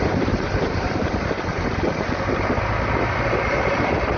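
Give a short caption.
JCB 3DX backhoe loader's diesel engine running steadily as the machine wades through shallow water, with water churning around the wheels.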